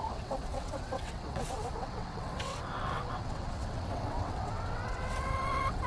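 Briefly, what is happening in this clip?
Flock of hens clucking and calling, with rustling and scraping in straw and compost and a few sharp knocks as a pitchfork turns the pile.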